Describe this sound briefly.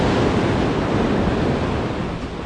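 Sea waves breaking and washing up the beach, the surf swelling and easing several times, with wind buffeting the microphone.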